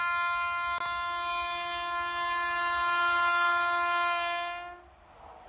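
Indian Railways locomotive horn sounding one long steady blast of about five seconds. It cuts off near the end, leaving the rumble of the passing train.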